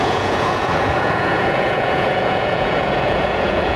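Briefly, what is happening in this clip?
CFR class 060-EA (LE 5100 kW) electric locomotive running light, its machinery humming steadily as it approaches.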